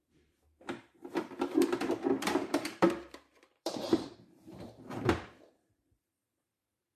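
Hard plastic Makita MakPac tool case being handled: clattering and knocking as a charger is set down inside it, then the lid is swung shut with a few sharp plastic knocks and clicks.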